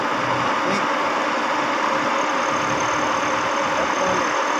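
Carbureted car engine running steadily during a test run after a carburettor overhaul, with a thin high whistle joining about halfway through.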